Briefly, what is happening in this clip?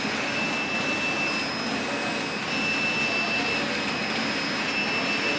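Computerized flat knitting machine running.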